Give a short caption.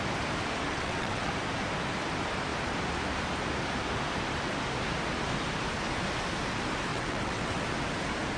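Heavy rain pouring down in a steady, dense hiss on the roofing and wet pavement, with water running and splashing.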